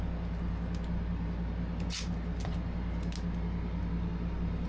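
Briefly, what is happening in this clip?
Steady low hum under a few faint clicks and short crisp rustles from hands handling a strip of tape and wrapping it around a battery cable lug.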